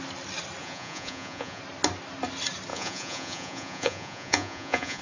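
Wooden spatula knocking and scraping against a metal pot while stirring chicken pieces and taro root in thick masala, giving irregular sharp clicks about one or two a second over a faint steady hum.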